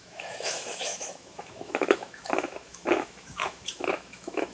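Close-up eating sounds of a person eating ice cream: chewing and wet mouth smacks, heard as a string of short clicks about two a second.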